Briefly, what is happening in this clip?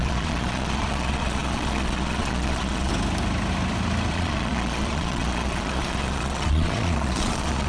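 Kia Sportage 4x4's engine running steadily at low speed as it crawls along a rough logging trail, with a few short thumps.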